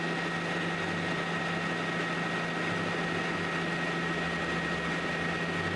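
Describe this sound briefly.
Helicopter cabin noise heard from inside in flight: a steady drone of engine and rotor over a hiss of rushing air, with a thin, steady high whine.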